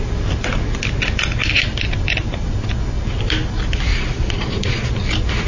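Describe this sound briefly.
A screwdriver turning the screw of a worm-gear hose clamp to tighten it on a coolant hose.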